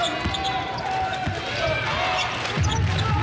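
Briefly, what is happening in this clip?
Arena sound during live basketball play: a ball dribbling on the hardwood court under crowd noise.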